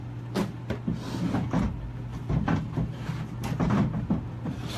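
Irregular hard knocks and clunks, about one a second, over a steady low hum.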